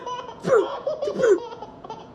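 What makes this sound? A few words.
laughter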